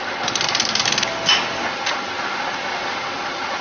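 Steady mechanical hum of print-shop machinery, with a quick rattling run of clicks about half a second in and a single sharp click just after.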